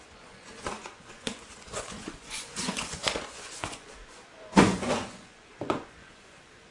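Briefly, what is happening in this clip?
Cardboard card boxes and their plastic wrapping being handled on a desk: an irregular run of rustles, scrapes and light knocks.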